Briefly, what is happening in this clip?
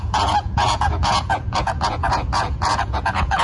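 A flock of flamingos honking over one another.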